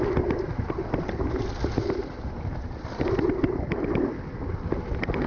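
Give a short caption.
Mountain bike rolling fast down a concrete-slab and dirt track: the tyres rumble and the bike rattles with sharp clicks over the bumps, while wind buffets the microphone.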